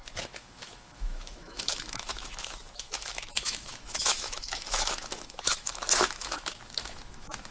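The foil wrapper of a Panini Prizm baseball card pack being torn open and crinkled by hand, in irregular crackling bursts.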